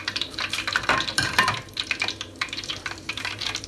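Cookie batter on a metal mould frying in hot fat in an enamel pot, a dense crackling sizzle.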